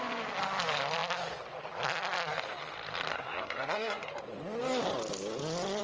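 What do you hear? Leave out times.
World Rally Cars' turbocharged four-cylinder engines at full throttle on gravel, the engine pitch climbing and dropping again and again through gear changes.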